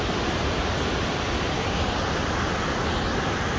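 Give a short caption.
Putna waterfall in high flow, white water rushing steadily over rock ledges in a dense, even noise.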